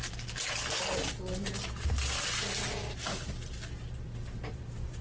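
Foil trading-card pack wrapper crinkling and tearing in several short bursts as the pack is ripped open and handled, with a soft thump near the middle.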